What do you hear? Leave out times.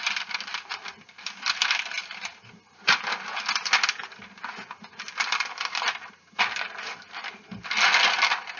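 Parchment paper crinkling and rustling in repeated bursts as shortcrust dough is rolled out beneath it with a drinking glass and pressed flat by hand, with soft thumps on the counter between the strokes.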